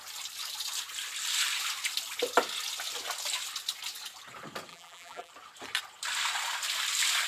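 Water running and splashing on a wet concrete floor in spells, with a few short knocks from handling, and a quieter stretch just past the middle.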